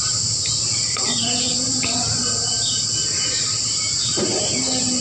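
Steady high chirring of crickets, with a few faint clicks of a knife slicing lotus stem into a steel bowl.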